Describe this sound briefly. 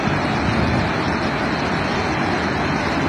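Water pouring through the open gates of Rawal Dam's spillway and crashing into the basin below: a loud, steady rush of water.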